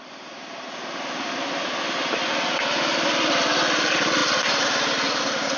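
A motor vehicle engine approaching and passing on the road, growing steadily louder over the first four seconds and then easing slightly, with a couple of short clicks midway.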